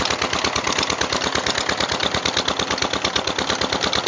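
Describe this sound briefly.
Diesel engine of an irrigation tubewell running steadily with a rapid, even knocking beat, driving the well pump by a flat belt.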